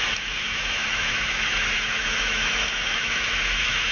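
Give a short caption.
Motorcycle cruising at steady speed on the open road: a loud, steady rush of wind over the camera microphone, with a faint, even engine drone underneath.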